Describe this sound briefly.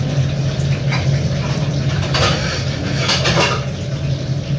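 Crackling and rustling of plastic cling wrap and crisp fried vermicelli nests as they are pressed into a muffin tin, in short bursts.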